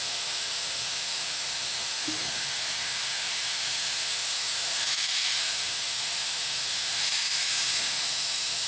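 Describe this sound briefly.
Plasma cutter torch hissing steadily as it cuts metal, with a low steady hum underneath for much of the time.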